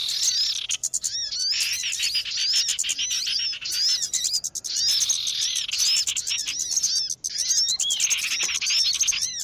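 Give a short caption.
Bird-lure recording of many small wild birds: dense, unbroken high-pitched chirping and twittering in rapid short notes.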